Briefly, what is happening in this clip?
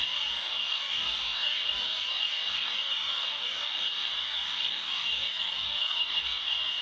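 Sound-fitted 00 gauge model diesel locomotive's sound decoder running at idle through its small speaker: a steady engine hum with a high, unchanging whine.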